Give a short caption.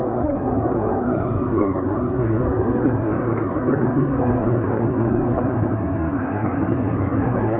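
Boeing 767-300ER airliner on final approach with gear down, its Rolls-Royce RB211 turbofans running loud and steady as it passes low overhead.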